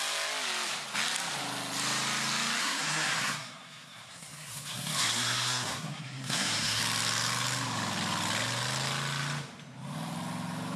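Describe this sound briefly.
Rock bouncer buggy engine revving hard in repeated rising and falling surges as the throttle is worked on the climb.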